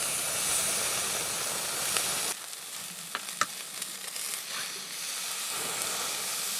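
Thick steak sizzling on a slotted metal grill plate over hot wood coals, a steady frying hiss that eases a little about two seconds in. Two light clicks of metal tongs against the plate come about three seconds in.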